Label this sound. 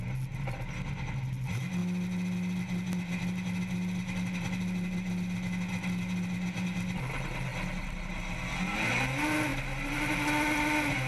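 race car engine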